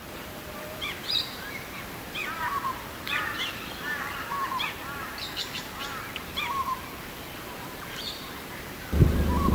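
Birds calling throughout, with many short arching chirps over a quiet outdoor background. About nine seconds in, a louder low hum with steady tones cuts in abruptly.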